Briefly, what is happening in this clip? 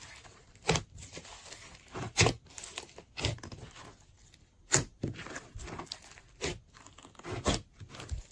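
Hands squishing, folding and stretching glossy slime with foam bead add-ins, giving irregular sticky crackles and sharp pops.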